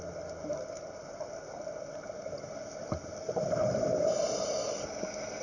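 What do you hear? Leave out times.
A scuba diver breathing through a regulator, heard underwater.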